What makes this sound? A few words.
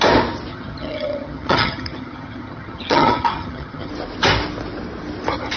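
handling noise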